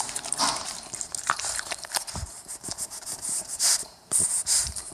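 Puppy crunching and chewing a piece of Captain Crunch cereal, with irregular crackly crunches, a few louder ones near the end.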